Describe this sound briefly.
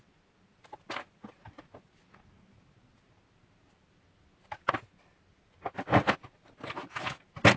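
Plastic makeup tubes and cases clicking and clattering as they are picked up and set down on a wooden desk and a glass-top kitchen scale: a few scattered taps.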